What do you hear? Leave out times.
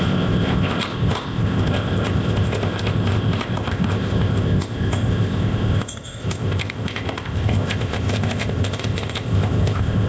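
Small Phillips screwdriver and hands working screws and parts out of a laptop's underside: rapid small clicks and scrapes throughout, over a steady hum with a faint high whine.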